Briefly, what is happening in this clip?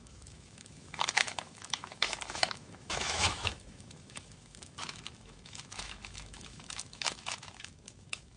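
Paper and plastic handling: sticker sheets and paper stationery rustling and crinkling as they are shuffled and flipped by hand, in scattered short rustles and clicks.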